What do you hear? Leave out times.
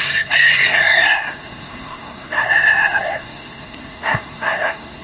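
Coyote-type calls.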